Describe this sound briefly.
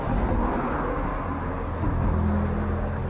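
A motor vehicle passing on a road.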